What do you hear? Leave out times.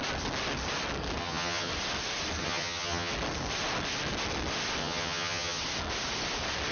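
Loud, steady hiss of noise, like static, unchanging throughout.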